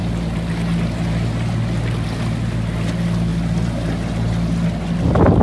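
A motorboat engine running at a steady low idle, an even low hum. Near the end, wind buffets the microphone and drowns it out.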